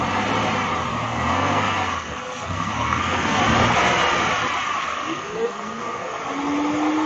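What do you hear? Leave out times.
Renault Triber's three-cylinder petrol engine working as the car crawls over a rocky dirt track.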